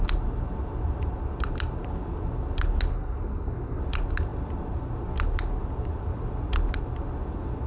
Sound effects > Objects / House appliances
MECHClik-Blue Snowball Microphone, CU Light Switch, Button Nicholas Judy TDC
A light switch button click.